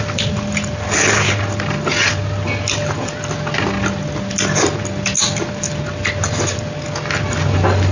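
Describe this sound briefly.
Close-miked chewing and wet mouth smacks of a person eating rice and beef curry by hand. Short sharp clicks come at irregular intervals.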